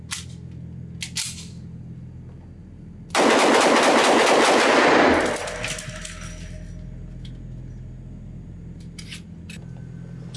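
Coonan Arms Model A .357 Magnum 1911-style pistol fired in a rapid string of shots lasting about two seconds, ringing in an indoor range. A few sharp handling clicks come before it, and a couple more follow.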